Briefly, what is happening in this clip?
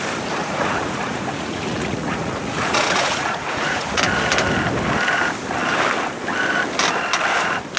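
Wind buffeting the microphone over the rush of waves and water along the hull of a sailing yacht under sail, with no engine running.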